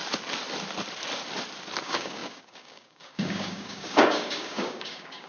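Sacks of olives being handled and unloaded from a trailer: rustling and knocking, then a low steady hum comes in and a single loud thump follows about a second later.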